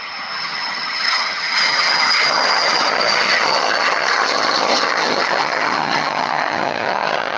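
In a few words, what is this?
jet engine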